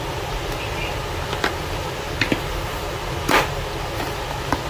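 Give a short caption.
Sharp clicks and taps from handling a card deck's box.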